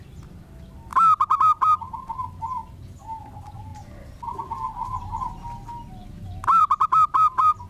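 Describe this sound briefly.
Zebra dove (perkutut) singing: four loud phrases of quick, clipped cooing notes, with softer rolling cooing notes between them.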